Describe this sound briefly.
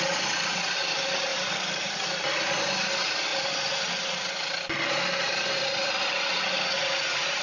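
A wood lathe spins a wooden platter blank while a gouge cuts across its face: a continuous rough cutting noise over the steady hum of the lathe. The sound changes abruptly several times.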